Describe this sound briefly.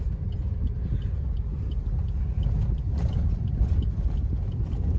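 Car driving slowly over a rough, stony dirt track, heard from inside the cabin: a steady low rumble of engine and tyres, with a few knocks from the wheels and suspension.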